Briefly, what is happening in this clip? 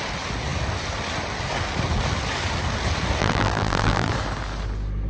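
A sailboat's inboard engine running with a steady low hum.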